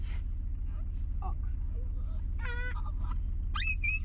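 Steady low rumble of the car's idling engine heard from inside the cabin while stopped in traffic, with short remarks from the passengers over it.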